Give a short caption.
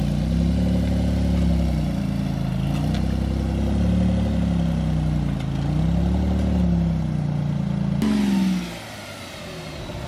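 Porsche 911 flat-six engines accelerating away.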